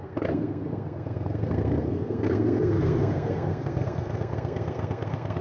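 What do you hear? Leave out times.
Harley-Davidson Dyna's V-twin engine running as the motorcycle rides in and pulls up, with three sharp exhaust pops.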